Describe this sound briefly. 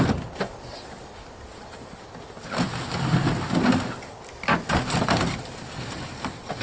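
Metal kitchen stove being shoved and slid into a pickup truck's bed: scraping and knocking of metal on metal in several bursts, with short pauses between pushes.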